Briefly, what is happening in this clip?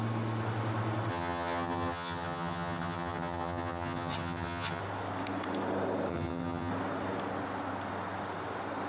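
Four turboprop engines of a Lockheed Martin AC-130J Ghostrider droning overhead.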